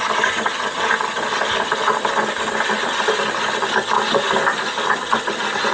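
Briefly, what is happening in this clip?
De'Longhi La Specialista's steam wand hissing steadily in a stainless pitcher of cream, with small crackles as it froths the cream into foam.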